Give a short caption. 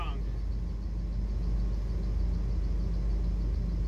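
An engine idling with a steady low drone.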